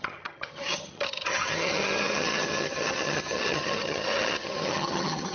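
A few light knocks, then an electric hand mixer runs steadily with a high motor whine, its beaters creaming soft butter with sugar in a glass bowl. The mixer cuts off shortly before the end.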